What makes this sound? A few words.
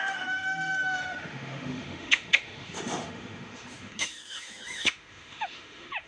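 parrot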